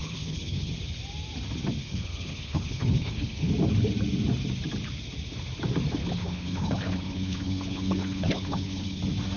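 Small fishing boat on the water: scattered knocks and clicks against the hull, then a low steady motor hum from about six seconds in as the boat gets under way.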